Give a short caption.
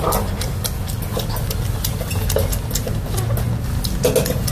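Close-up eating by hand: chewing and lip smacking on fish and water rice, a string of small irregular wet clicks with a few louder smacks. A steady low hum runs underneath.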